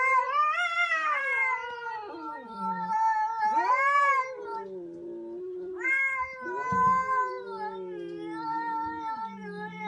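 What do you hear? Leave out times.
Domestic cats yowling at each other in a face-off, long drawn-out wavering calls that rise and fall in pitch.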